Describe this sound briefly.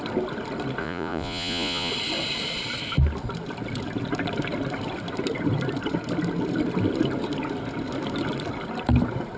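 Scuba diver's regulator exhaling, heard through an underwater camera housing.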